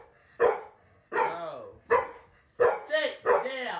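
A dog barking repeatedly in rough play with its owner, about eight short barks in four seconds.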